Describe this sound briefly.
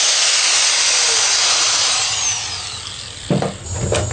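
Angle grinder with a thin cutoff wheel cutting the tongue slots into the steel top of a 20-pound propane tank: a loud, high grinding whine.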